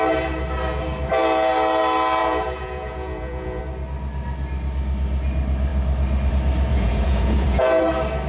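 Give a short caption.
CSX freight diesel locomotive's multi-chime air horn sounding repeated blasts, ending in the long-long-short-long grade-crossing signal, over the steady low rumble of the diesel engine and passing train.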